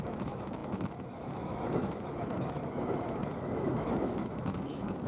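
Kintetsu Series 21 electric train running at speed, heard from inside its front cab: a steady rumble of wheels on rail and running gear.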